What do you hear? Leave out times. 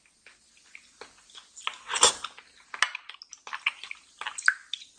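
Close-miked eating of small fruit jelly cups.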